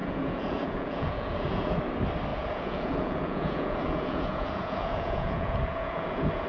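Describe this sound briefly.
Electric scooter riding along a road: steady wind buffeting on the chest-mounted microphone and tyre rumble, with a faint motor whine that rises and falls in pitch as the speed changes.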